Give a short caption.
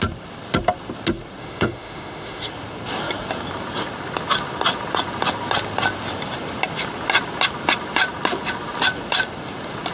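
Ontario RTAK II large knife chopping a point onto a thin wooden pole.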